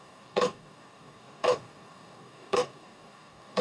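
Drumsticks striking a practice pad in four evenly spaced flams, about one a second: in each, the low stick's quiet grace note lands just ahead of the high stick's accented down stroke.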